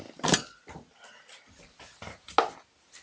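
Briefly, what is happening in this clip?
Cat litter being scooped.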